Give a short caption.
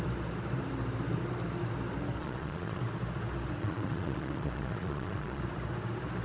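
Steady low background hum and rumble with faint wavering tones, with a few faint ticks of a pencil on paper.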